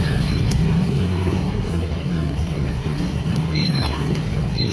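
A motor vehicle engine running with a steady low drone, the falling pitch of a passing vehicle fading out at the start. There are a few light clicks, and two short high beeps near the end.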